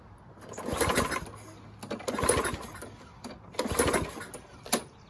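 Lawn Boy mower's Tecumseh engine being pull-started three times, about a second and a half apart, each pull a short loud whirring burst as the engine turns over, followed by a sharp click. The engine does not keep running; it would only run a second or two on prime.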